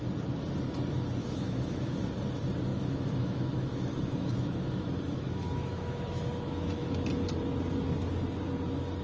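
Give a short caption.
Victory Sweepers Mark III sweeper truck running steadily while driving and sweeping, heard from inside the cab.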